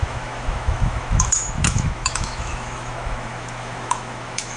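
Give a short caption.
Metal spoon stirring a thick, creamy fruit salad in a glass bowl, clinking sharply against the glass at irregular moments.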